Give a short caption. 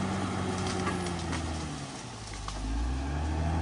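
Caterpillar D6R XL bulldozer's diesel engine running hard while it pushes earth and brush.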